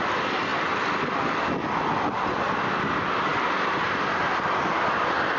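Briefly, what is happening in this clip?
Jet engine noise from a Boeing 777-300ER departing: a steady rushing noise.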